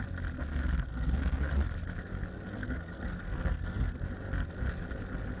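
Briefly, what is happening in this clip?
PGO 250 buggy's engine with a Malossi CVT variator, heard from on board at racing speed, its revs rising and falling as it is driven hard over a rough ploughed-dirt track, with knocks and rattles from the chassis over the bumps.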